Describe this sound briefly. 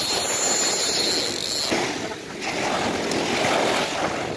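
Sea surf breaking and washing up the sand.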